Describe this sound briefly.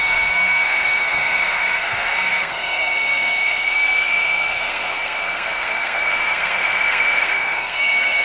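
Hot-air blower switched on.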